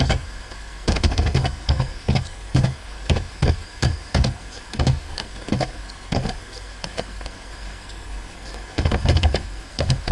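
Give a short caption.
Typing on a computer keyboard.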